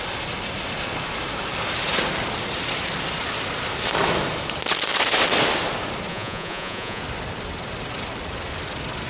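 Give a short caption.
Kometa 'UFO' firework going off and bursting into crackling stars.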